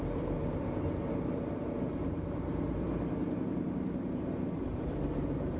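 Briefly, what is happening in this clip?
Setra S415NF city bus heard from inside the passenger cabin while driving: a steady engine and road rumble whose pitch drifts up and down.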